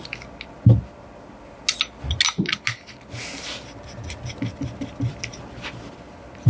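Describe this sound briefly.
Small metal parts of a Planet Eclipse CS3 paintball marker's bolt (spool, spring and switch) clicking and scraping as they are pushed together by hand.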